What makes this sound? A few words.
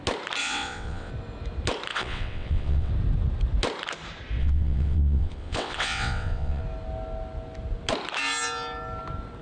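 pistol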